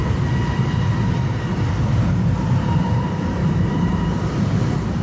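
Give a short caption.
Steady mechanical drone with a thin, even whine from the drive of a pipe-testing press, running as it slowly squeezes a large plastic pipe during a deflection test.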